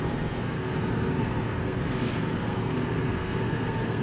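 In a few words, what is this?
car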